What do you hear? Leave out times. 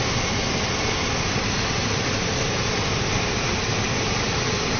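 Steady low rumble of a car driving slowly, engine and road noise heard from inside the cabin.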